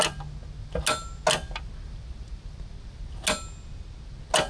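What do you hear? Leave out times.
Six sharp, unevenly spaced clicks from a battery load tester's momentary rocker switch and its added 120 A relay as the load is switched on and off. The relay, not the switch, carries the 100 A load current.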